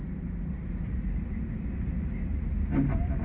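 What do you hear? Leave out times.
Toronto streetcar heard from inside, its low rumble swelling as it pulls away from a stop.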